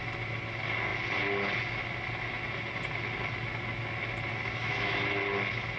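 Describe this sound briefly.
Eddystone 840A valve shortwave receiver's loudspeaker putting out static hiss over a low hum as it is tuned with no antenna connected.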